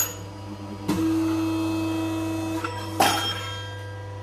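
Workshop bench sounds: a sharp metal click, then a steady pitched hum with hiss lasting nearly two seconds, then another sharp click, all over a constant low background hum.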